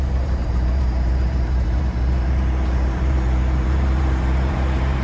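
Loud, steady low drone of a moving road vehicle heard from inside the cabin: engine hum and road noise, unchanging throughout.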